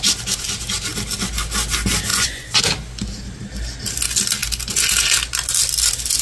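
Transfer foil being rubbed down onto sticky tape with a small pad and fingertips: a faint scratchy rubbing, with one sharp tick about two and a half seconds in. In the second half the thin foil sheet is peeled off and crinkles.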